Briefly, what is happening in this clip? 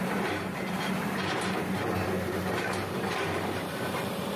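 Crawler excavator at work: its diesel engine runs under load with a hydraulic whine that comes and goes, while the bucket scrapes rock and loose stone and gravel clatter down in many sharp knocks.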